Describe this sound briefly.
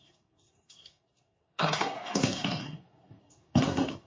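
Kitchen knife cutting a vegetable on a board.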